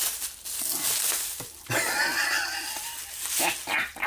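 Rustling and clicking of packaging as an item is unwrapped by hand, then a drawn-out wavering voice-like sound for about a second and a run of short laughs near the end.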